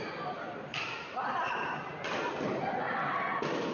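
Badminton rally in a hall: three sharp racket strikes on the shuttlecock, about one, two and a quarter, and three and a half seconds in, with spectators' voices shouting between them.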